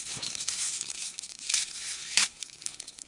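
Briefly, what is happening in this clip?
Aluminium foil crinkling and tearing as a small foil-wrapped packet is unwrapped by hand, with a few sharper snaps.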